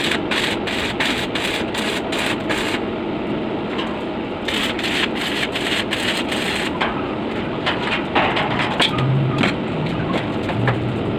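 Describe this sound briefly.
Stick (arc) welding on a steel tube frame.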